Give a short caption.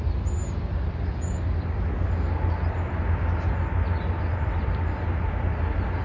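Steady low rumble of distant jet airliners on the airport runways.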